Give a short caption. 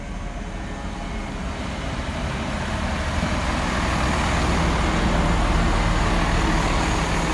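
Chiltern Railways Class 165 Networker Turbo diesel multiple unit running into the station past the platform.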